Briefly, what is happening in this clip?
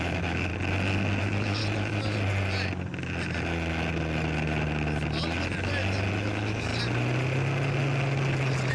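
Motor scooter engine running at steady cruising speed under a constant rush of wind noise.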